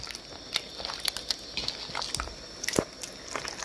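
Ripe plantain pieces being squeezed and mashed by hand in a bowl: soft, irregular squishes and small clicks, with one sharper click about three seconds in.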